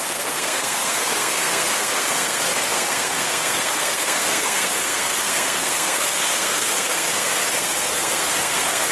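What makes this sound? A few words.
rain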